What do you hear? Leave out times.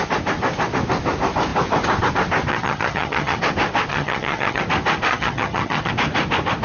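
Train on the move behind an ex-GWR 0-6-0 pannier tank steam locomotive, heard from an open carriage window: a fast, even beat of exhaust chuffs over the running noise of the coach wheels and the wind.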